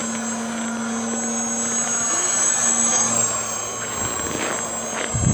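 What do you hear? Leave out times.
Electric RC airplane in flight, its Exceed RC 300 Alpha brushless motor spinning a 7x5 APC propeller with a steady high whine over a lower buzz, swelling and fading as the plane passes.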